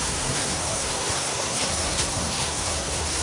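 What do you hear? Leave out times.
Chicken pieces sizzling steadily on a Blackstone flat-top griddle, with a few faint clicks from a spatula turning them.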